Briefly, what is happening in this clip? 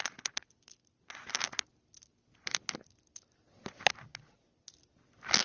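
A cardboard Hot Tamales candy box being handled and the candies shuffled and counted out of it: irregular bursts of rustling, crinkling and scraping.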